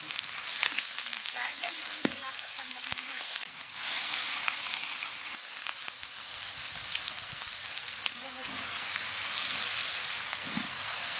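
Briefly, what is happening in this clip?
Sliced onions and green chillies sizzling in hot oil in a large iron kadai, with occasional scrapes and knocks of a flat metal spatula stirring them.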